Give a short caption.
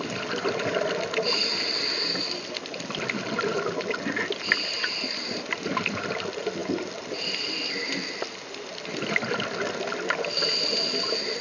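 Scuba diver breathing through a regulator underwater.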